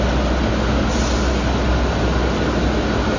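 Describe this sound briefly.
Loud, steady ship's engine-room machinery noise with a deep hum underneath.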